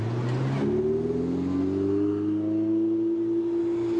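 Ferrari 488 GTB's twin-turbo V8 accelerating away: a low engine note, then about a second in the pitch climbs steadily for a couple of seconds and levels off.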